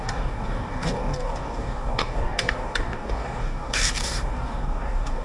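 Plastic zip tie being threaded and pulled tight around a power cord: scattered light clicks, then a short ratcheting zip about four seconds in.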